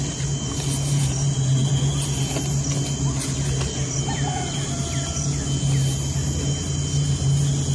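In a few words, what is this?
insects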